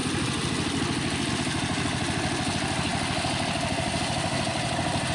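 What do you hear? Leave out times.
Walking tractor's single-cylinder diesel engine running steadily under load as the machine works through wet paddy-field mud.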